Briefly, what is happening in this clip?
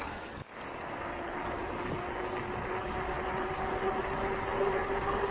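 Loaded touring bicycle rolling down a paved road, a steady hum from the wheels that creeps up in pitch as it gathers speed, with wind on the microphone.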